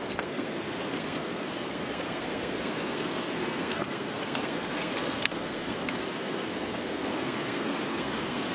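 Steady rushing of flowing water, with a few faint clicks.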